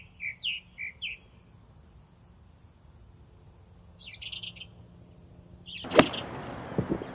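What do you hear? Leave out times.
Small birds chirping in short phrases.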